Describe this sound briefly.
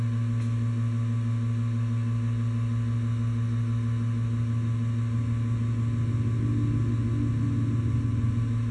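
Vacuum pump motor running steadily with a deep hum as it pulls the chamber down toward a high vacuum.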